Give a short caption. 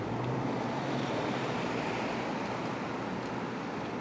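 City street traffic noise heard from a moving bicycle.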